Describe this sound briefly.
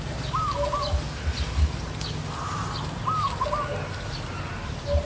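Birds calling.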